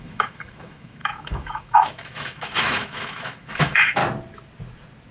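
Scattered clicks, knocks and rustles of someone rummaging through things while searching for a lost toy, with a longer rustle about three seconds in.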